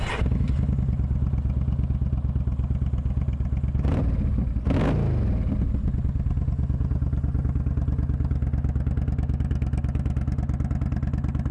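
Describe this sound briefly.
2012 Yamaha V Star 950's air-cooled, fuel-injected V-twin running through full-length Cobra chrome exhaust pipes. It idles steadily.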